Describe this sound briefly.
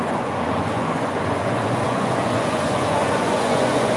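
Steady road traffic noise, a continuous rush of passing vehicles.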